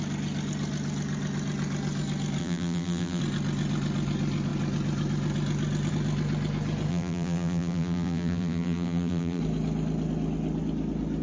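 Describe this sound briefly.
A Panther Ausf A tank's Maybach HL230 V12 petrol engine idling steadily.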